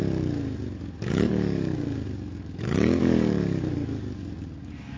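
An engine revved three times, each a quick rise in pitch followed by a slow falling-off.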